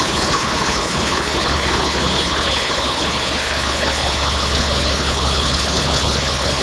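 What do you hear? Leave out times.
Caterpillar C7 Acert inline-six turbo diesel running on an engine test stand, a steady idle.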